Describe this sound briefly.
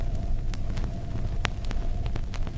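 Vinyl record surface noise on a 7-inch disc: a steady low rumble and faint hum with scattered clicks and crackles.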